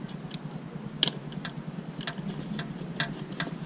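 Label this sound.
screws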